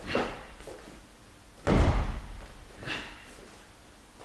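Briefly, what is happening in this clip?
Explosive movements of a Chen-style taijiquan Cannon Fist form.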